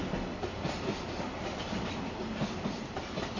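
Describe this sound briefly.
Freight train hauled by an EF65 electric locomotive passing.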